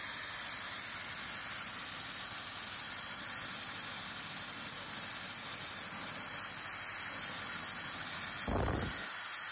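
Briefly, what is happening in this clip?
Portable pressure-pot sandblaster's nozzle blasting abrasive onto a rusty steel truck bracket, a steady hiss that barely changes.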